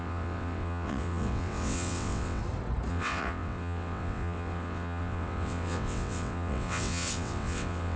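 Craft knife and stickers handled on a wooden desk: a sharp tap about half a second in and a louder one about three seconds in, then faint light rustling, over a steady low hum.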